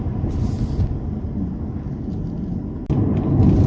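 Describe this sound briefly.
Car driving along a road.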